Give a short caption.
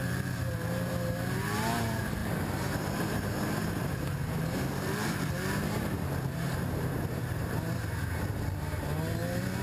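Snowmobile engine running under way, its pitch rising and falling with the throttle.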